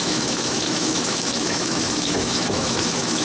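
Boneless chicken breasts sizzling in oil in a stainless steel skillet: a steady frying hiss with small crackles, and a light knock about two and a half seconds in.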